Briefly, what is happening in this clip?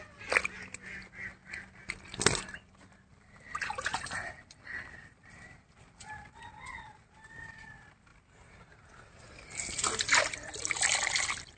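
Chickens calling in the background.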